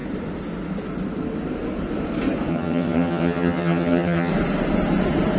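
Electric tram running on street rails as it approaches and passes close by, its rumble growing louder, with a single sharp click about two seconds in.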